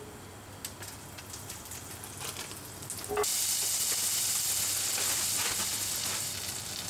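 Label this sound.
frying pan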